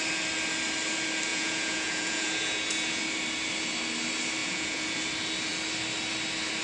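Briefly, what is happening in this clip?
The 'dragon's breath' electric fire blower cuts in suddenly and runs steadily with a motor whine and rushing air, blowing into a burnt-down charcoal fire to bring its heat back up.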